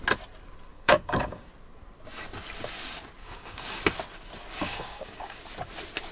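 A few sharp knocks and clunks, then steady background hiss with scattered taps and clicks.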